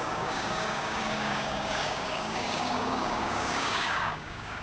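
Car spinning its tyres: a long tyre screech over an engine revving up and down. The screech stops about four seconds in, leaving the engine quieter.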